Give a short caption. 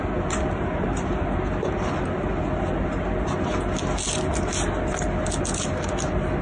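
Hands handling a felt keyboard sleeve with a keyboard inside.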